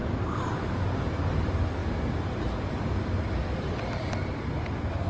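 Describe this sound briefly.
Steady outdoor background noise: a continuous hum of road traffic with faint voices of onlookers mixed in.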